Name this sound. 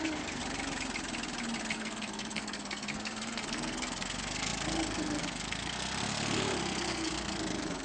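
tractor engine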